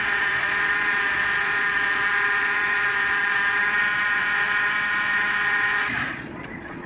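Electric power drill running at a steady speed with a constant high whine, stopping about five and a half seconds in. A brief scraping noise follows near the end.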